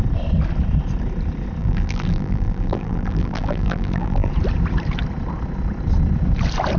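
Steady low rumble of wind and lapping water around a small fishing boat, with scattered light clicks and knocks from handling rods and gear. A brief louder burst comes near the end.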